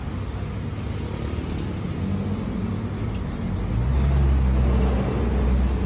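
Road traffic: a motor vehicle's engine running close by, growing louder about two seconds in and loudest about four seconds in, over steady traffic noise.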